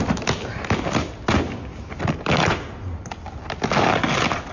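Cardboard lid of a round firecracker box being torn open by hand: sharp snaps and clicks, then two longer ripping tears about two and a half and four seconds in.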